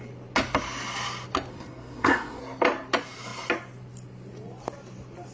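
A bowl knocking and clinking against a stone countertop, about seven sharp knocks spread over a few seconds, the loudest a little past halfway.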